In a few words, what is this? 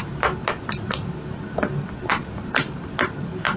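pop-it toy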